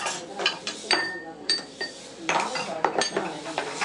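Thin metal strips and hand tools clinking and knocking against a metal workbench and bending form: about half a dozen sharp metallic strikes, several ringing briefly.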